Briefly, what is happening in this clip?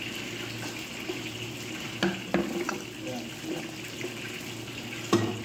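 Battered food deep-frying in hot oil in a steel wok: a steady sizzle, with occasional clicks and knocks of utensils against the pan.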